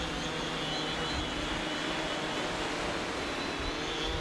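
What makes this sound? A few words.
drone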